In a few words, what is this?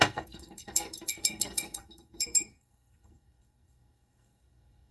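paintbrush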